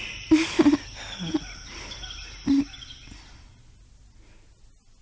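Outdoor ambience of insects chirring with a few short bird calls, fading away over the first three seconds and leaving near silence.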